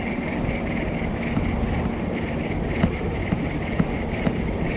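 Wind rumbling on the microphone over a steady low hum, with a few faint clicks.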